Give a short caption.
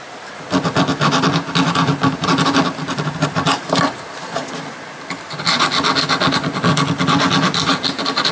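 A small round needle file rasping in quick back-and-forth strokes inside a freshly drilled 4 mm hole, deburring it. The filing comes in two long runs.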